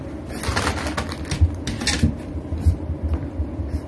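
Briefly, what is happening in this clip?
French bulldog puppy scrambling about a wooden pen, its claws clicking and scratching on the boards and carpet, with several louder bursts of newspaper rustling as it steps onto the paper, over a steady low hum.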